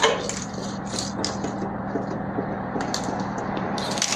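Light clicks, rattles and knocks of a Crown Victoria dashboard wiring harness, its plastic connectors and clips being wiggled and pulled free of the dash frame, over a steady low hum.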